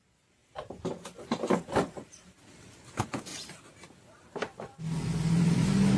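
Hard plastic ride-on toy car dashboard parts being handled and fitted, knocking and clicking irregularly. About five seconds in, a louder steady machine hum with one constant pitch and a hiss starts.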